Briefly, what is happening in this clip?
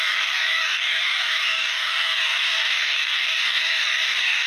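Model Ce 6/8 Crocodile electric locomotive running along the track: a steady whirring motor and rolling wheels on the rails.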